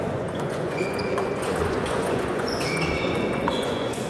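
Table tennis rally: the celluloid ball clicks off bats and table amid the clatter of other tables' rallies echoing in a large sports hall, with a few short high-pitched squeaks about one and three seconds in.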